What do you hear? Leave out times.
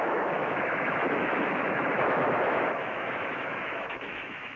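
Heavy, continuous gunfire, rapid rifle and machine-gun shots running together.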